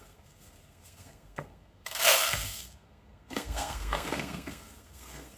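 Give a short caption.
Plastic bag crinkling and dry rice grains rustling as a cup scoops rice out of the bag.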